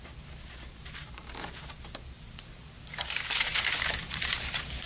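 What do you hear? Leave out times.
Electrical tape being pulled, stretched and wrapped by hand around an antenna cable connector.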